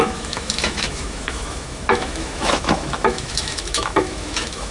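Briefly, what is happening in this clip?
Cast-iron bench vise being cranked tight on wooden blocks that press a brass lure blank. Soft handling rustle.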